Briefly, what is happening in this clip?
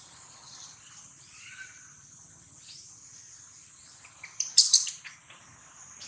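Birds chirping over a steady, high insect drone.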